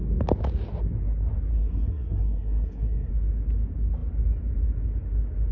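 Open-air background noise: a steady low rumble, with one brief sharp sound about half a second in.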